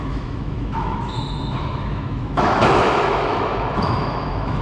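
Racquetball struck hard about two and a half seconds in, a sharp crack that rings around the enclosed court for over a second. Short high squeaks of sneakers on the hardwood floor come before and after it.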